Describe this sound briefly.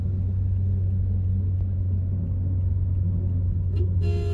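Road noise inside a moving car's cabin.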